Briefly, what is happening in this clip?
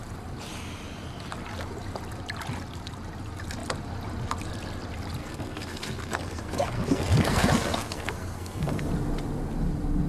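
Water sloshing and lapping around a diver at the side of a small boat, with scattered small knocks and splashes.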